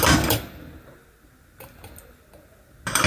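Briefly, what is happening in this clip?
Metal fork clinking and scraping against a glass mixing bowl as chopped vegetables are stirred into raw beaten eggs, with quick runs of taps where the mixture is beaten. Small glass bowls knock against the rim as the vegetables are scraped in.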